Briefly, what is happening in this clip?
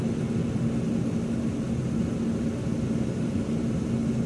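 Double-stack intermodal freight train rolling past at a level crossing: a steady low rumble of well cars on the rails, with a steady low hum, heard muffled from inside a car.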